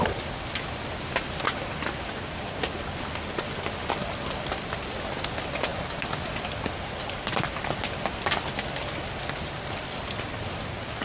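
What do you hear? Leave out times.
Light rain pattering on a hunting ground blind: irregular sharp drop ticks over a steady soft hiss.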